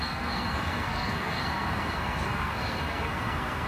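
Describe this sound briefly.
City street ambience fading in: a steady low hum of traffic.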